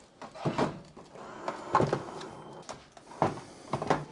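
Filament spools and plastic parts of a Bambu Lab AMS 2 Pro filament unit being handled as spools are loaded: a series of faint, separate plastic clicks and knocks.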